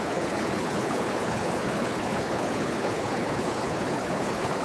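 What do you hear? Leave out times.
Fast, high-gradient mountain river rushing over rocky rapids, a steady, even rush of water.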